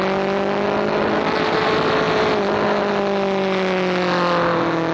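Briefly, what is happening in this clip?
Sport motorcycle engine heard onboard at moderate track pace, its pitch rising and falling with the throttle over a steady wind rush.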